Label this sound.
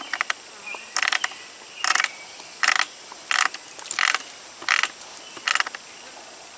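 wrench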